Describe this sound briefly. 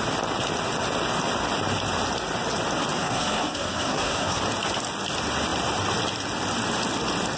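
Heavy rain falling onto a flooded street: a steady hiss of drops hitting standing water, with many small sharp ticks.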